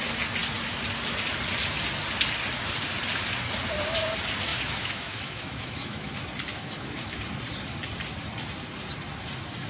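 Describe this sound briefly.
Steady rain falling on a paved street and plants, a dense hiss of drops.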